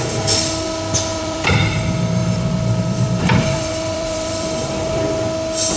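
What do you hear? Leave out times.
Evaporator tube bending machine running its bending cycle.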